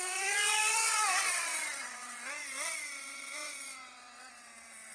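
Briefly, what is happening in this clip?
HPI RS4 radio-controlled car being driven hard, its high-pitched motor note rising and falling over and over as it accelerates, slows and turns.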